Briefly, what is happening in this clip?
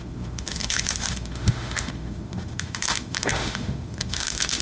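Foil wrapper of an Upper Deck MVP hockey card pack crinkling and tearing as it is handled and pulled open by hand.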